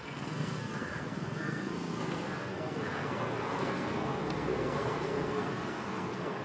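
Road traffic: a steady rumble of passing vehicles, swelling a little through the middle.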